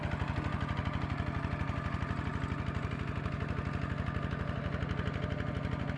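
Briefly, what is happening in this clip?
Kubota RT140 walk-behind tractor's single-cylinder diesel engine running steadily under load as it ploughs through paddy mud.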